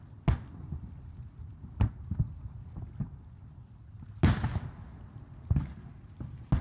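Fireworks bursting overhead: a series of sharp booms at irregular intervals with smaller pops between them and a low rumble. The loudest boom comes about four and a half seconds in.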